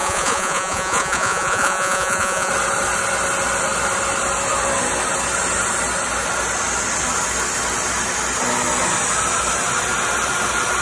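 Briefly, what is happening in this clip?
CNC milling machine's end mill cutting an aluminum block, under the steady hiss of a mist coolant sprayer running on 20 psi of air.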